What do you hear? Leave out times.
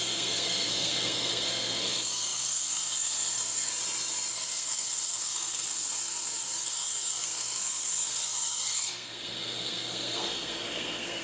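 Table saw ripping a board of very hard lyptus along the fence, the blade loud under load with a steady motor hum beneath.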